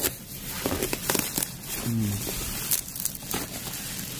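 Plastic bubble-wrap packaging crinkling and crackling as it is handled and pulled back from a boxed mop and broom holder, with irregular sharp crackles throughout.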